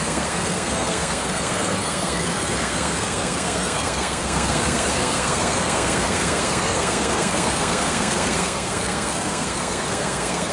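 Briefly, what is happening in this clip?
A mountain waterfall and the rocky stream below it rushing.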